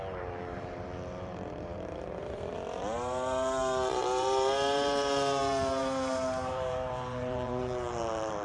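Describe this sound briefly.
Gas engine and propeller of an Ultra Hots RC aerobatic plane in flight.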